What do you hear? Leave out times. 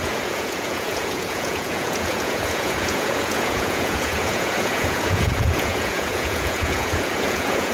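Steady rain falling on a wet tiled courtyard and garden: a constant, even hiss.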